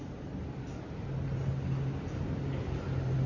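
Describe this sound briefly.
Motor yacht's engines running as it cruises past below.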